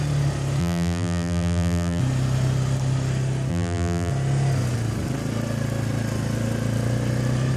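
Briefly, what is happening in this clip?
Arctic Cat 400 4x4 ATV's single-cylinder four-stroke engine running steadily under load in low range.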